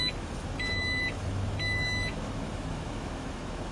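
2011 Jeep Grand Cherokee power liftgate closing at the push of a button, its warning chime giving short high beeps about once a second. The last beep ends a little over two seconds in.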